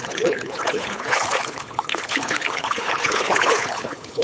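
A wet rope hauled in hand over hand from a small boat, with water trickling and splashing off the rope and lapping at the hull in uneven surges.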